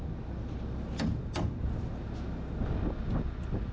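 A framing hammer tapping a nail into the end of a wooden rafter tail: two sharp taps about a second in, then a few lighter ones, over a steady low wind rumble on the microphone.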